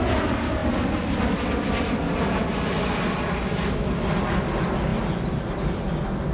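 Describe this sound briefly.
Jet noise from the Boeing 777-9's twin GE9X turbofan engines as it flies a display pass.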